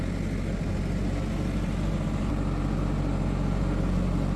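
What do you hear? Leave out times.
Diesel engine of heavy machinery running steadily.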